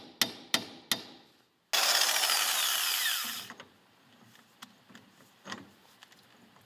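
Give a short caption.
Metal knocks as the rusty rear brake drum is worked off.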